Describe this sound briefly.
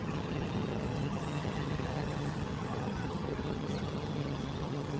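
Passenger train's steady low running rumble, heard from an open coach door as it rolls along the station platform.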